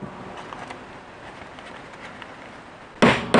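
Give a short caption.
Handmade gasket paper being cut against a two-stroke cylinder with hammer taps.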